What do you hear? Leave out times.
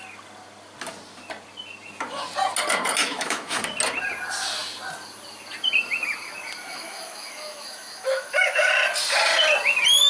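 Roosters crowing over and over in the dawn, among chirping birds, with a steady high-pitched hum underneath.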